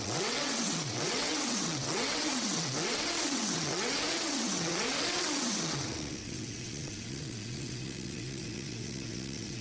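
Racing sidecar outfit's engine revved in about seven quick throttle blips, each rising and falling in pitch, then settling to a steady idle about five and a half seconds in.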